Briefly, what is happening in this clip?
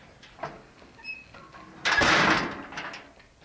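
Aluminum tri-fold motorcycle ramp being unfolded by hand: a few light clicks.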